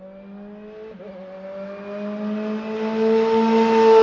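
Car engine accelerating, rising slowly in pitch and growing steadily louder to its loudest near the end, with a brief break about a second in.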